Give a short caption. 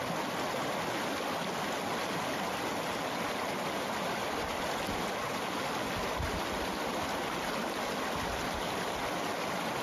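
Shallow, rocky river flowing steadily over cobbles and small stones, a continuous rushing and burbling of riffles.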